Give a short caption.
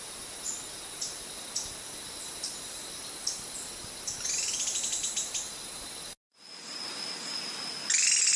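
Serra das Lontras treehunter (an undescribed Heliobletus species) calling.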